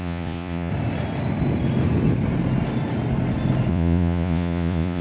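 Steady engine and road noise from a motorcycle riding slowly through street traffic, close behind a small pickup truck.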